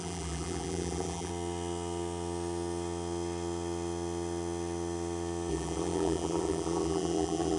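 Air compressor running steadily as it fills its tank: a loud, even hum that holds one pitch throughout.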